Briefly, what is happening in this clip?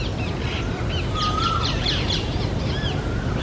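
Rose-ringed parakeet chick begging while its father feeds it at the nest hole.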